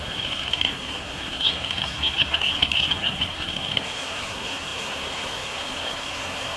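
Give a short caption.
Outdoor bush ambience of a creek.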